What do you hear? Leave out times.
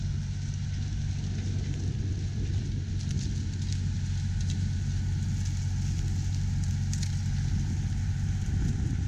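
Allis-Chalmers 4W-305 tractor's six-cylinder diesel engine running steadily under load, pulling a disk ripper through the soil.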